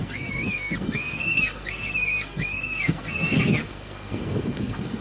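Six high squealing calls in an even series, about one every three-quarters of a second, each a short held note that swoops up at the start and down at the end. Low thumps and rustling run beneath.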